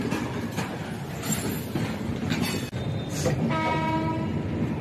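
Passenger train running into a station, heard from an open coach door: a steady rumble with wheels clattering over the rails. About three and a half seconds in, a train horn sounds as a steady tone for over a second.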